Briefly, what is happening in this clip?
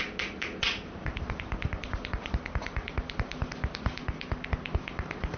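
Barber's hands working a client's head during an Indian head massage.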